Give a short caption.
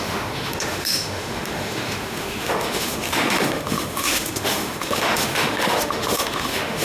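Metal spoons clinking and scraping against a stainless steel mixing bowl as chopped lemongrass, garlic, shallots and chilli are tossed together, in many quick irregular clicks.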